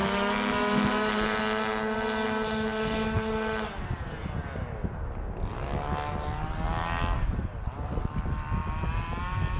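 Small two-stroke engine of a gas-powered 1/5-scale RC truck revving. It holds at high revs with a steady pitch for about four seconds, then drops off, and rises and falls again with bursts of throttle.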